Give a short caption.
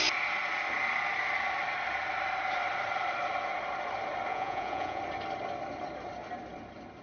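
Homemade table saw, its blade driven by a battery-powered motor, running and ripping a sheet of plywood along the fence.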